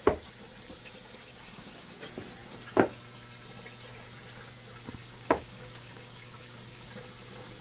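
A shoe stamping on a carpeted floor four times, about two and a half seconds apart, the first and last stamps the loudest, over a low steady hum.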